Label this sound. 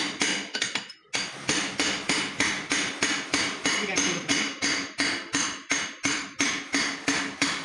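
hammer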